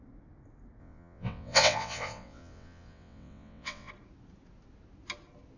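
Paintbrush rinsed and knocked against a water pot: a short burst of swishing and clinking about one and a half seconds in, then a few light single taps.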